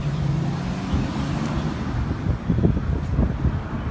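A motor vehicle on a city street: a steady engine hum, then louder low rumbling in the second half.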